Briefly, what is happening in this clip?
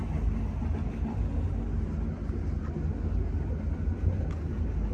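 Twin Cummins diesel inboard engines of a 2001 Luhrs 40 sportfishing boat idling steadily with an even, low hum. They are running well after starting right up.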